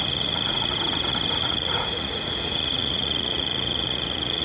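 Crickets trilling in chorus, one continuous high-pitched tone that dips a little about two seconds in.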